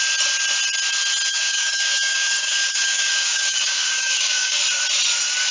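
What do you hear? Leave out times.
Magnetic drill press drilling through an aluminium plate: a steady motor whine over the bit's cutting noise, the pitch dipping slightly at times under load.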